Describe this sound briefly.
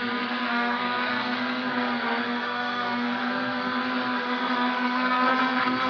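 MJX Bugs 2W quadcopter's brushless motors and propellers whirring in flight, picked up by a camera mounted under the frame.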